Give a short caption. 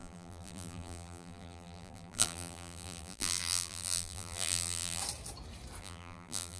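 Guava branches, leaves and the bags wrapped around the fruit rustling and crinkling as guavas are picked.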